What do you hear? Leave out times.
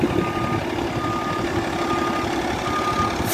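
A fire engine's backup alarm beeps repeatedly over its diesel engine running as the truck reverses.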